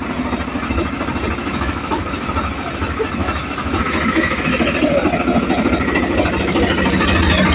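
Diesel tractor engine running, growing steadily louder from about three and a half seconds in.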